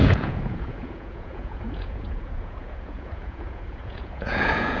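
Shallow river riffle washing over stones, a steady rushing. A loud gust of wind on the microphone cuts off sharply just after the start, and a brief brighter burst with a slight ringing tone comes near the end.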